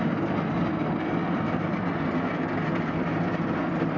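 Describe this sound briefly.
Tram-depot works traverser, a low steel deck on flanged steel wheels, travelling along its rails: a steady rumble and clatter of steel wheels on track and its drive.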